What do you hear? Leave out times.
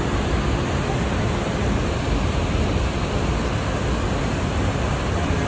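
Snoqualmie Falls, a large waterfall, rushing: a steady, unbroken noise of falling water and spray.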